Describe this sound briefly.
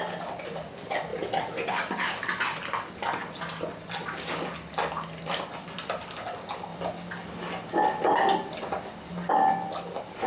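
Australian Kelpie eating raw food from a glass bowl: continuous wet chewing, licking and small clicks of teeth on food.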